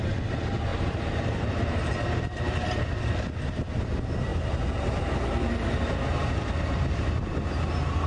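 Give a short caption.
Amtrak Superliner bilevel passenger cars rolling past at close range, a steady rumble of steel wheels on the rails with faint clickety-clack.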